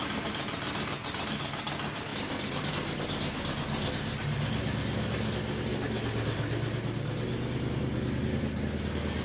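Supercharged LT1 5.7-litre V8 idling steadily through a loosely mounted exhaust, the low rumble growing fuller about halfway through. It runs with a leaky EGR, which the owner takes for part of how it sounds through the exhaust.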